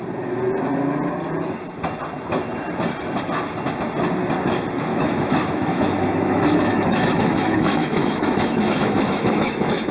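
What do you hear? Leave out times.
Hankai Tramway Mo 351-type tram running past, its wheels clacking over rail joints and the flat crossing in a rapid string of clicks over a steady rumble.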